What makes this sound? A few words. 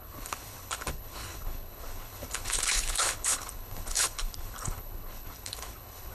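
card pack wrapper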